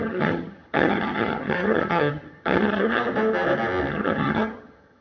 Cologne, atelier concert - Köln, atelier concert
excerpt from a private concert, may 27, 2008.
dirk raulf, bass saxophone, and frank koellges, drums, playing a version of Thelonious Monk's "Well You Needn't".